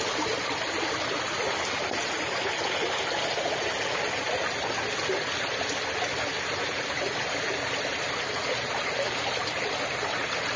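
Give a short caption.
Shallow rocky stream flowing and trickling over stones, a steady rush of water.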